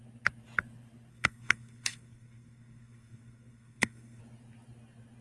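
Stylus tapping and clicking on a tablet screen during handwriting: about six short, sharp clicks, most in the first two seconds and one more about four seconds in, over a steady low electrical hum.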